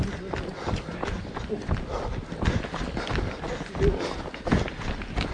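Running footsteps of several runners on a tarmac path, a steady beat of about three footfalls a second.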